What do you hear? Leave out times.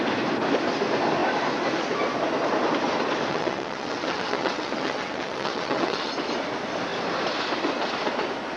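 Double-stack container freight train rolling past close by.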